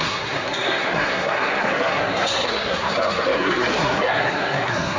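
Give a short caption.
Indoor volleyball rally in a large, echoing gym: a volleyball is struck by hands and arms in sharp smacks, among players' shouts and spectators' chatter.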